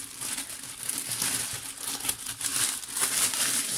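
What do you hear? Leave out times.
Clear plastic wrapping crinkling as it is pulled and peeled off a spin-on coolant filter by hand, in a busy, irregular run of crackles.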